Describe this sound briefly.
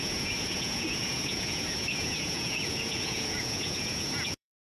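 Steady high-pitched insect drone with many short bird chirps and calls over it.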